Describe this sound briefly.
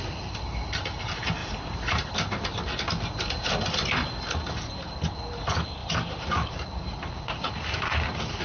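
Scattered light plastic clicks and taps from handling a graphics card's plastic fan shroud, as the fan blade is pressed back onto its freshly lubricated motor hub.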